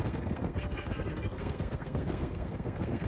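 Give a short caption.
Wind buffeting the microphone of a moving vehicle, with rumbling road and tyre noise.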